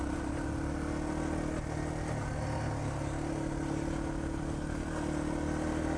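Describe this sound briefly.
Yamaha TT-R230 dirt bike's single-cylinder four-stroke engine running steadily while riding a dirt trail.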